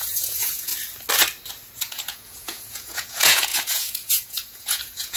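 Soft rustles and scrapes of a small cardboard box of Crosman Powerlet CO2 cartridges being handled and opened, with one sharp click about three seconds in.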